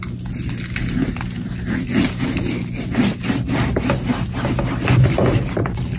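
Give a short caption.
Hands rubbing and massaging spice rub into the skin of a raw whole duck on a metal sheet pan: soft wet rubbing and slapping with scattered small clicks.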